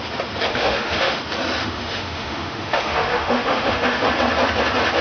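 Badger-hair shaving brush lathering shave cream on the face: a wet scrubbing and swishing. Separate quick strokes at first, then a denser, continuous scrubbing from about two and a half seconds in.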